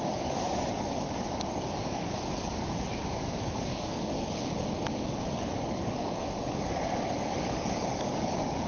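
Ocean surf breaking and washing up the beach: a steady, even rush of waves.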